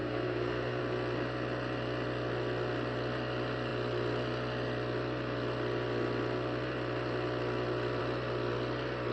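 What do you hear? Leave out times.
The small gasoline engine of a Hudson Little Oscar band sawmill runs steadily and faintly as the blade is pushed through a red oak log.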